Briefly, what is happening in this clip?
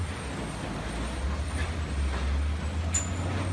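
Diesel engine of a Volvo wheel loader fitted with a log grapple, running with a steady low drone that rises and falls with the throttle. Scattered sharp knocks and clatter from the grapple and logs, and a faint rising whine a couple of times.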